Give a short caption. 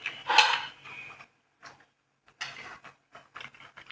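Close-up tableware and food-handling sounds: fingers working sticky rice, and a metal spoon clicking and scraping against ceramic bowls and plates. The sound is a run of short, irregular clicks and soft knocks.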